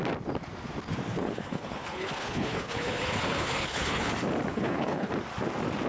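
Road traffic at a city intersection: cars and a city bus driving past close by, a steady rumble of engines and tyres. A short rising whine comes about two seconds in.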